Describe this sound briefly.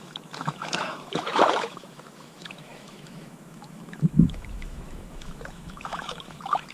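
Water splashing and sloshing in irregular bursts as gloved hands and a landing net work around a cutthroat trout at the surface.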